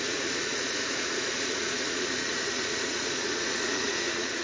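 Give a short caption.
Shark Apex Powered Lift-Away DuoClean with Zero-M upright vacuum running steadily as its floor nozzle is pushed over a low-pile rug, the motor and spinning brush rolls making an even, unbroken rush.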